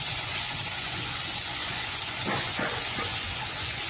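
Onions and tomato pieces sizzling in a little hot oil in a non-stick kadhai, a steady hiss, with two brief clicks a little over two and a half seconds in.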